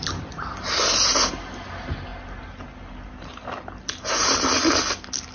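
A person eating saucy spicy instant noodles: two loud wet slurps as noodles are sucked in, about a second in and again about four seconds in, with soft chewing between.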